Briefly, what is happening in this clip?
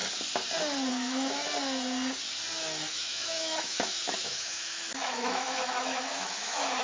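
Electric angle grinder with a sanding disc sanding a wooden board: a steady hiss of abrasive on wood over the motor's whine, its pitch dipping and rising again and again as the disc is worked along the board.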